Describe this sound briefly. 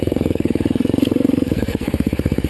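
Husqvarna TE511 single-cylinder four-stroke dirt bike engine running under constantly changing throttle, its pitch rising and falling as it climbs rough single-track. Occasional sharp knocks and clatter come from the bike working over the rocky trail.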